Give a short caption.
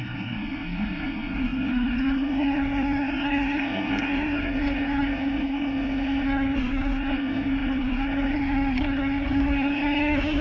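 Motorcycle engine running at road speed, its steady note sinking and rising slowly a few times as the throttle eases off and opens again, with no gear changes.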